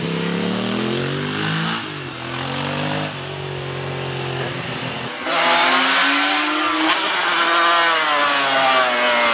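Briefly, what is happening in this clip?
Racing motorcycle engines at full race pace, one bike after another, with the revs rising and falling repeatedly as the riders brake into corners and accelerate out.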